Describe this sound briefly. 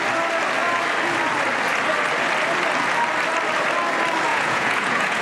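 Audience applauding steadily throughout, with voices calling out over the clapping.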